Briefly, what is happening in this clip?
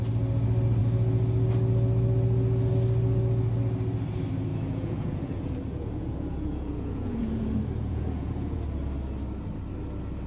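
New Flyer D60LF articulated diesel bus heard from inside the passenger cabin while under way.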